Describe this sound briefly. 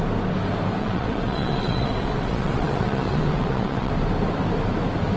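Steady low rumbling background noise with a hiss, unchanging throughout.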